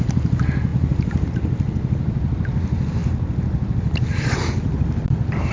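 Low, fluttering wind rumble on the microphone over shallow river water, with a few faint light splashes.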